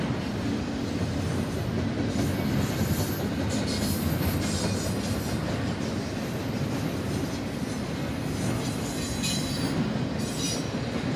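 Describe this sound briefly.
Double-stack intermodal freight train's well cars rolling past: a steady heavy rumble and clatter of steel wheels on the rails.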